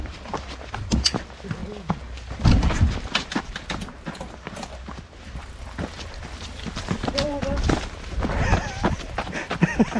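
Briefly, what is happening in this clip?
Mountain bike riding on a forest singletrack.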